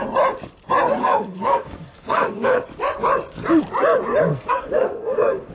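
Dogs barking at a passing stranger, a rapid run of barks at about three a second.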